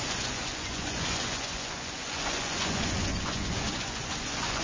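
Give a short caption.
Heavy downpour of rain and hail in a thunderstorm, pelting a tiled terrace and lawn: a dense, steady hiss with scattered sharper hits, over a low, uneven rumble.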